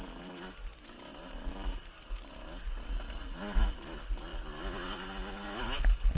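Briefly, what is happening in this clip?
Dirt bike engine revving up and down again and again as it climbs rough rocky ground, heard from a helmet camera, with knocks and low thuds from the bumps.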